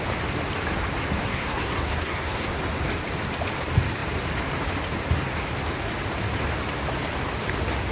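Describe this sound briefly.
Steady rain falling on wet ground and foliage, with scattered sharp taps of individual drops.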